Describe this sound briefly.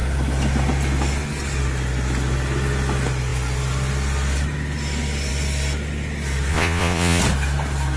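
Mini crawler excavator's diesel engine running steadily under work.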